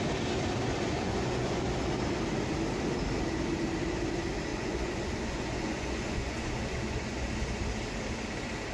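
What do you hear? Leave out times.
Indian Railways passenger train running through a station.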